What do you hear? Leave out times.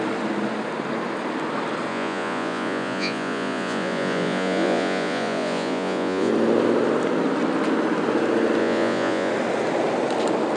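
Road traffic at a busy city intersection.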